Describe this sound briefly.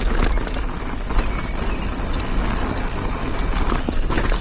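Specialized Kenevo Comp e-mountain bike ridden fast over a dirt forest trail: tyres rolling over dirt and leaves, with frequent small clicks and rattles from the bike, under a steady rumble of wind on the action camera's microphone.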